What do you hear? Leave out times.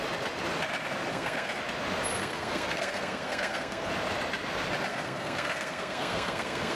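Autorack cars of a freight train rolling past at speed, making a loud, steady noise with a continuous clatter of steel wheels over the rail joints and the diamond crossing.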